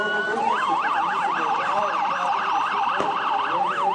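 Emergency vehicle siren: the long rising wail holds at its top, then about half a second in switches to a fast yelp, sweeping up and down about four times a second.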